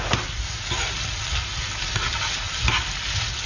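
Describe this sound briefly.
Diced pork, potato, shrimp and onion sizzling in a hot frying pan as a metal spoon stirs a spoonful of black bean paste through them.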